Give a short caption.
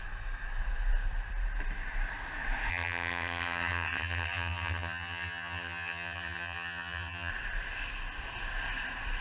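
Steady outdoor ambience: a low wind rumble on the microphone over a continuous hiss, with a couple of faint clicks.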